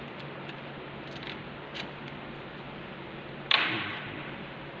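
Small metallic clicks of a hex key working bolts on a lathe's cross slide, then one loud metal clank about three and a half seconds in that rings briefly as it dies away, as a loose steel part is set down.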